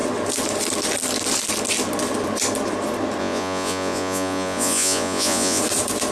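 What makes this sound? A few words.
plastic handling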